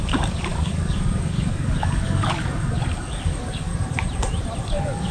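Birds chirping with many short, quick calls over a steady low rumble, with a faint steady high whine throughout.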